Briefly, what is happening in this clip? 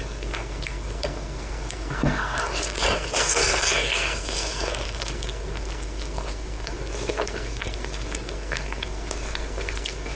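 A person chewing food close to the microphone: quiet mouth sounds with small clicks and crunching.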